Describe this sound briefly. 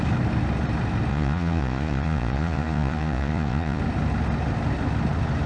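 Cummins ISB 5.9-litre straight-six turbo diesel of a 1995 Ford F800 bucket truck running steadily.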